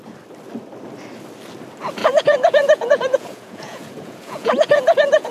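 High-pitched laughter in two loud bursts, about one and a half seconds in and again near the end, over a steady splashing of the pedal boat's paddle wheel churning the water and wind on the microphone.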